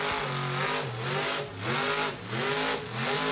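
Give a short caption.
Lifted mud truck's engine revving hard over and over, its pitch climbing and falling with each blip.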